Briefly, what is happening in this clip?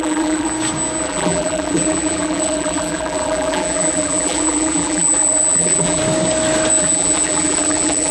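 Electric motors and gearing of two Aristo-Craft E8/E9 G-scale model diesel locomotives humming steadily with a held tone as they run along the track, with a few light clicks from the wheels and couplers.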